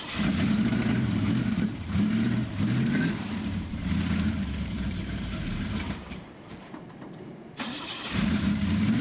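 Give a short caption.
Truck engine running and revving up and down repeatedly.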